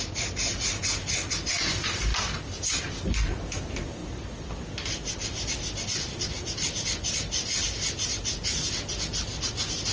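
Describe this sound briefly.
Faber-Castell Pitt pastel pencil scratching faintly on Pastelmat paper in quick, short strokes as whiskers are drawn.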